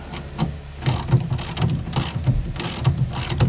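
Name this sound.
ratchet wrench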